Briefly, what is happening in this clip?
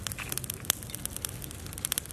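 Wet squelching of hands rubbing a chopped marinade into a whole raw chicken in a pan.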